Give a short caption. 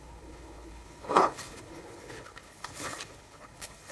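A few brief, soft handling sounds, small clicks and rustles, from paint pots and a paintbrush being handled on a tabletop, over quiet room tone.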